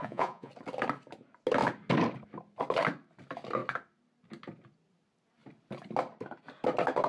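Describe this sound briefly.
Plastic Speed Stacks cups being stacked up and down fast on a stack mat: dense runs of clacking cup on cup.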